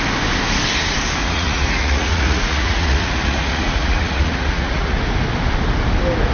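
Heavy rain falling steadily on a city street, an even hiss with a low rumble beneath and a brief swell of hiss about half a second in.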